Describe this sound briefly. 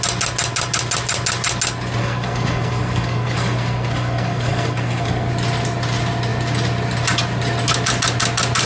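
Electromechanical panel-type telephone switching equipment: a steady hum.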